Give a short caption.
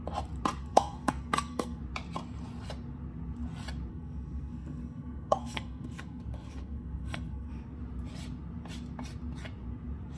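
Hands mixing sticky sourdough starter in a stainless steel bowl: irregular clicks and scrapes of fingers and a plastic bowl against the metal.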